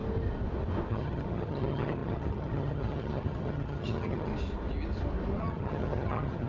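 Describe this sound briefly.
Cabin running noise of a Pesa Fokstrot (71-414) tram travelling fast on uneven track.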